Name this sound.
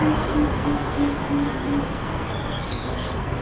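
greater coucal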